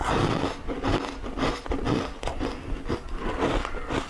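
Chewing a mouthful of refrozen ice: a run of irregular crunches and crackles.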